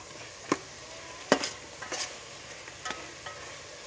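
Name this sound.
frying pork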